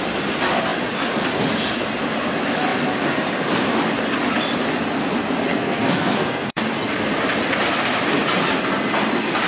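Union Pacific intermodal train's double-stack well cars rolling past, a steady noise of steel wheels on rail. The sound cuts out for an instant about two-thirds of the way through.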